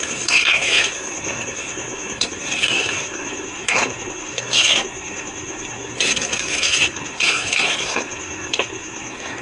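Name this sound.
stirring pot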